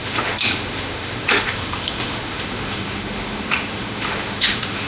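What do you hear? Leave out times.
Close-up chewing of a chili dog in a soft bun.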